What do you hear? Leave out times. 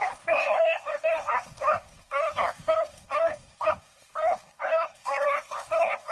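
A pack of beagles baying on a rabbit's scent trail, in short repeated cries.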